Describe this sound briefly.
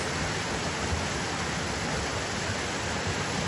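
Creek water and a waterfall rushing: a steady hiss of falling and running water.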